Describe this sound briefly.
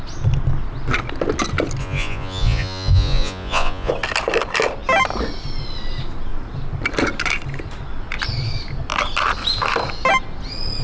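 Die-cast toy cars clicking and knocking against a clear plastic carry case and wooden tabletop as they are pushed into its compartments, with birds calling repeatedly in between.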